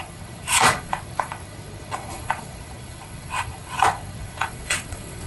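A few light, scattered handling taps and clicks: the loudest is about a second in and another comes just after four seconds, with fainter ticks between them.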